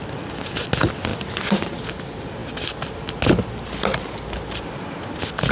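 Flashcards being handled one at a time: faint soft taps and slides of card against card as each is moved through the stack, a handful of them spread across the seconds.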